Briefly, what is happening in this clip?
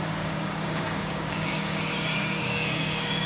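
Woodmaster CNC tenoning machine running with a steady motor hum.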